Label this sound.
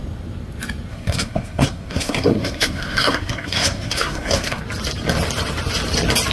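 plastic packaging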